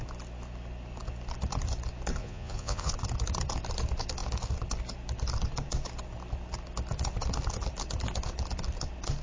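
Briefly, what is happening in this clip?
Fast, continuous typing on a well-worn 2007 MacBook Pro laptop keyboard: a dense run of light key clicks.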